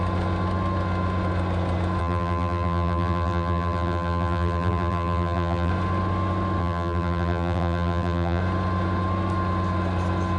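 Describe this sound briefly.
Oliver 77 tractor's six-cylinder engine running steadily under load while pulling a rooster comb plow through the soil, with a steady whine above the low engine note.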